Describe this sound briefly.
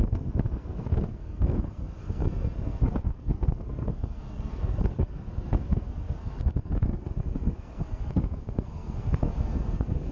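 Heavy wind buffeting on a cyclist's action-camera microphone while riding at speed, a loud, gusting rumble throughout.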